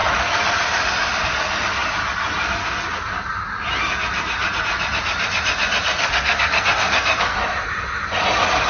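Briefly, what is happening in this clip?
1:14-scale RC Zetros truck driving on asphalt.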